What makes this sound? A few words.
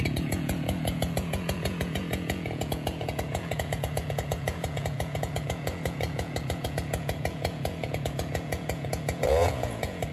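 chainsaw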